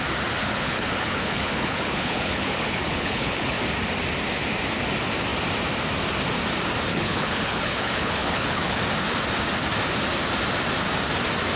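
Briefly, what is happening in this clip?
Cumberland Falls: a large river waterfall plunging into its pool, heard as a steady, dense rush of falling water.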